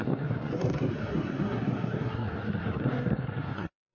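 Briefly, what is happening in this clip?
Steady rumble of a vehicle driving slowly on a paved road, with wind noise on the microphone.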